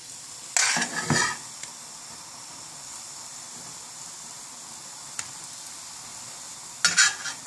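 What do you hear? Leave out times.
A thin pancake sizzling steadily in hot oil in a black pan. A metal spatula scrapes and knocks against the pan a few times.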